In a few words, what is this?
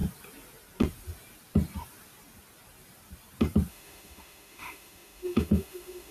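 knock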